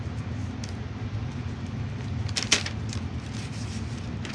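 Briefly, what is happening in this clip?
Hands rolling a clay coil back and forth on a work board: soft rubbing with a few scattered light clicks and taps.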